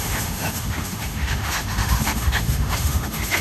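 A litter of French bulldog puppies wrestling and scuffling together on grass, with a short high puppy cry about three and a half seconds in.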